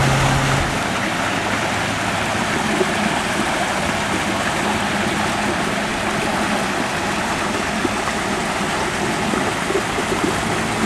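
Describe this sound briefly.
Steady splashing and rushing of water from a small cascade spilling into a swimming pool.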